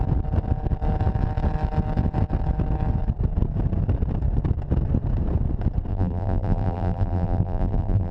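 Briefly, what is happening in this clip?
Datsun Fairlady roadster's four-cylinder engine running on the road, heard from the open cockpit over heavy wind and road rumble.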